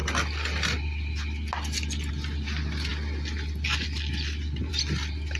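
Ship's engine running with a steady low hum, with scattered light clicks and knocks over it.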